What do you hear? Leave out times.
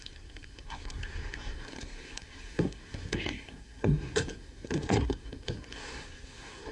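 Knocks and clicks from a fishing rod and baitcasting reel being handled aboard a kayak, over a low rumble.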